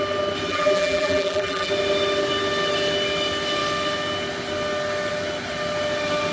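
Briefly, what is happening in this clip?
Philicam F2-9 CNC nesting router cutting a wood-grain panel: the spindle gives a steady high whine over the rush of its dust extraction.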